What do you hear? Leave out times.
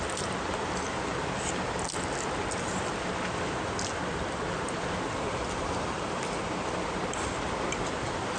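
A metal fork clicking and scraping on a plate as noodles are eaten.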